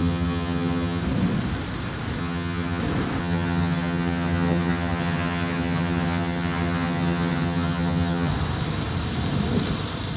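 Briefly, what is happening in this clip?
Jorge JF02 blue Category F1 firework fountain burning: a steady rushing hiss of spraying sparks.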